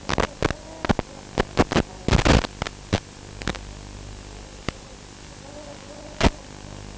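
Steady electrical hum with static hiss, broken by a rapid string of short, loud crackles of static in the first three seconds and a few single ones later: the audio of an analog FPV drone video feed with interference.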